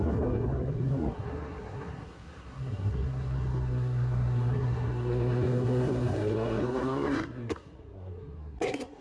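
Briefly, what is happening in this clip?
Ford Focus RS 2.3-litre turbocharged four-cylinder engine and exhaust under hard acceleration in two pulls.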